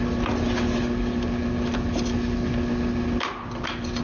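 Clicks and knocks from the seed disc of a John Deere MaxEmerge vacuum seed meter being handled: one faint click about half a second in, then a loud sharp click near the end and a smaller one right after. A steady low hum runs underneath and drops out at the loud click.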